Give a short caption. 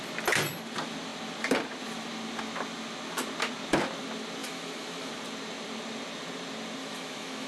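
Irregular knocks, clicks and clatters of hard objects and tools being handled and set down while rummaging, over a steady low hum.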